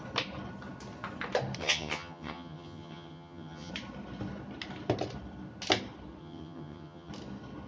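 Scattered small plastic clicks and knocks as a power drill's trigger switch assembly and its cord are handled and laid down on a wooden workbench, over a faint steady hum.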